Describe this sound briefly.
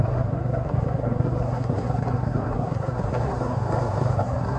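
Motorcycle engine pulling a tuk-tuk passenger carriage, running steadily while under way.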